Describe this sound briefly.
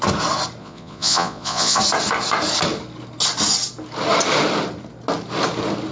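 Hand sanding block rubbing back and forth on a black-painted wooden shelf frame, in runs of quick strokes broken by short pauses, wearing through the paint to distress it.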